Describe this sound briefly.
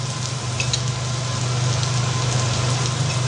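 Kuruma prawns sizzling on a hot teppanyaki steel griddle, with scattered clicks and scrapes of a steel knife and fork on the plate, over a steady low hum.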